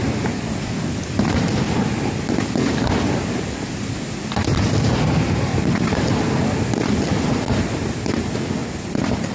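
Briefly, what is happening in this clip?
Aerial fireworks shells bursting.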